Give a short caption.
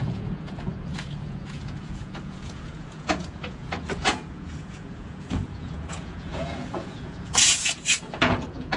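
Scattered metal clinks and knocks during work on a truck's hydraulic oil tank.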